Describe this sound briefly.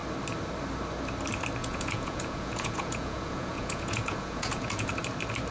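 Computer keyboard typing: runs of quick key presses in bursts with short pauses between them, over a steady low background hum.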